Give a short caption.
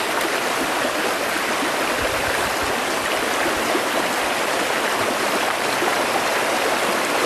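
Shallow, fast mountain river rushing over rocks.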